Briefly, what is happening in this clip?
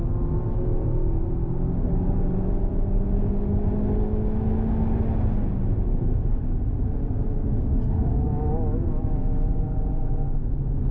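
Mazda MX-5's four-cylinder engine heard from inside the cabin while lapping a race track, pitch climbing as it accelerates hard and dropping back as it slows, several times over.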